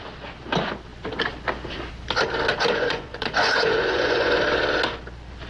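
Rotary desk telephone being used: the dial turned and spinning back with a quick run of about ten clicks, then a steady tone on the line for about a second and a half. This is the call to the long-distance operator.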